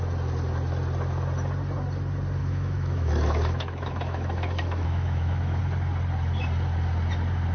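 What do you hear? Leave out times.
Heavy diesel engine of earthmoving machinery running steadily with a deep low hum.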